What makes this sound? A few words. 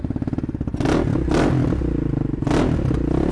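motorcycle engine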